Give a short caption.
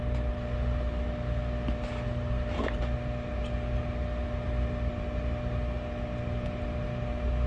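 Steady hum of a running appliance, holding a couple of even tones over a low rumble that swells and fades, with a few faint clicks.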